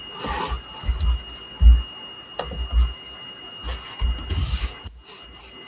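Irregular clicking and tapping on a computer keyboard and mouse, with a few soft thumps on the desk, stopping about five seconds in.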